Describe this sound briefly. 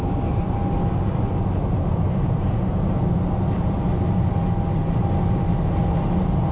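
Steady low rumble of vehicle cabin noise.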